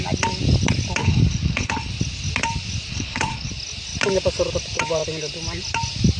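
A hammer striking the top of a thin steel rod, driving it into the soil. There are about a dozen sharp metallic blows, each with a brief ring, coming quickly at first and then more slowly.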